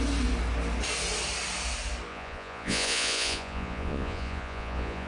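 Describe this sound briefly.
Heavy, hard breathing of a man winded from single-leg step-ups to failure: about three forceful breaths.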